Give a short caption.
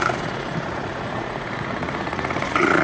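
Handheld percussion massage gun running against the muscles of the lower back and buttock, a fast, even buzzing pulse.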